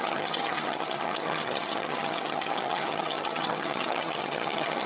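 Pot of soup boiling: a steady bubbling with many small pops.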